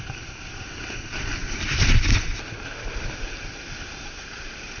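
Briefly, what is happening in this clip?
Snowboard sliding and scraping over packed snow, heard from a camera carried by the rider, with wind rushing over the microphone.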